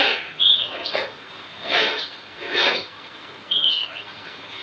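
A fresh banana leaf crinkling in the hands as it is folded into a cone: four short rustles about a second apart. A bird chirps twice in the background.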